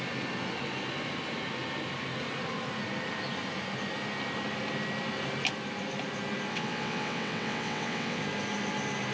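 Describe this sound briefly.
A vehicle's engine, heard from inside the cab, running steadily at a raised idle of around 2,000 rpm held by a newly installed vernier throttle cable.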